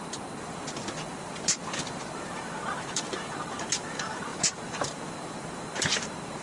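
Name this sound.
hand tool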